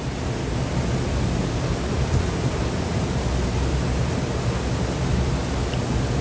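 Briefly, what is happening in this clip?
Steady room noise during a silence.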